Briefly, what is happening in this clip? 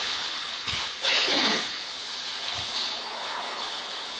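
Cotton karate gi swishing and snapping as the arms sweep through the slow circular opening of a kata.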